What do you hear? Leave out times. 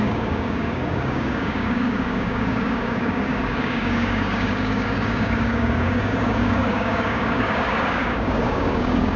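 A steady stream of cars and a van driving past close by, engine and tyre noise swelling and fading with each vehicle.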